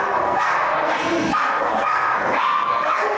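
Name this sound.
dog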